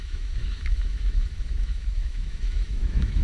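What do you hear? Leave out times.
Wind buffeting the camera's microphone as a skier moves downhill, with the hiss of skis sliding over groomed snow.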